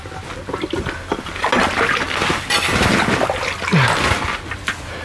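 Water splashing and sloshing in an ice-fishing hole as a hand works in it to free a small fish snagged by the hook on the underside of the ice, with irregular handling noises and a sharp click about one and a half seconds in.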